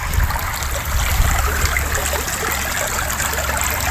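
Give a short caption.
Shallow stream water trickling over stones, with small splashes and ripples as the eels feed at the surface.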